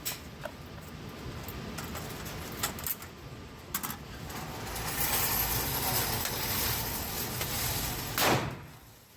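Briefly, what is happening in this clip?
Indoor shooting range.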